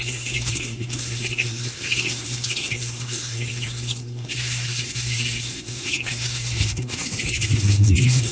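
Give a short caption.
1,000-grit sandpaper rubbed by hand along the metal shaft of an Echo SRM-210 string trimmer, a steady hissing scrape of repeated strokes as the shaft is polished.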